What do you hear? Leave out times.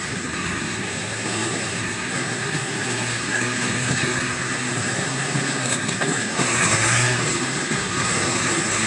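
A 4x4 truck's engine running steadily while driving through deep snow, heard from inside the cab.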